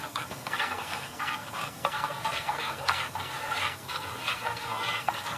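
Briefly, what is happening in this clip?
Metal teaspoon stirring coffee in a stainless steel mug, with rapid clinking and scraping against the mug wall.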